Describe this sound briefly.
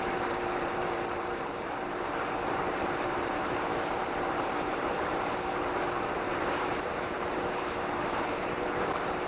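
Ski boat's engine droning steadily at a constant speed, heard from the towed tube, over a rush of water and wind noise on the microphone.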